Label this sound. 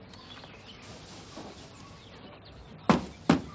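chicken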